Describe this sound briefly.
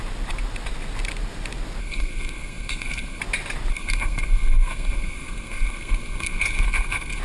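Mountain bike rolling fast down dirt singletrack: irregular clicks, knocks and rattles of the bike over the bumpy trail, with a low wind rumble on the microphone.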